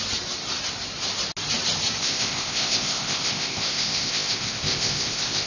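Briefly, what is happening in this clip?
Steady, hissing noise of factory machinery running.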